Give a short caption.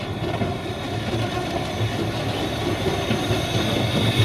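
Narrow-gauge steam locomotive 764.408 shunting with its wagons, drawing closer and passing.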